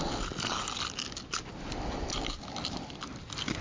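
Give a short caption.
Close handling noise.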